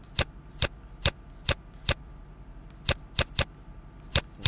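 About eleven sharp, irregularly spaced clicks from a computer pointing device used to handwrite sums on screen, with a pause of about a second near the middle, over a faint steady hum.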